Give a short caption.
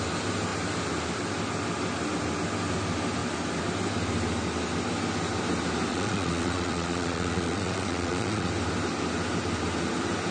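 Aluminium-foil and stretch-film winding machine running: a steady mechanical hum with an even low drone.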